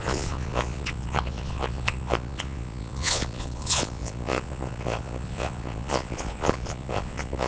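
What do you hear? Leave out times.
A person chewing sweet sea snails (spotted babylon) with their dipping sauce.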